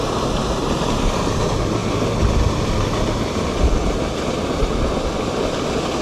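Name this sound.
wind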